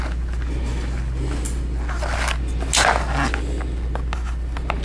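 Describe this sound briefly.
A small cardboard accessory box being opened and its plastic bags of parts handled.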